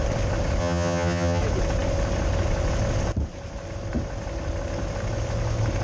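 Vehicle engine idling with a steady low rumble and a constant hum. A single sharp knock about three seconds in, after which the rumble briefly drops and then picks back up.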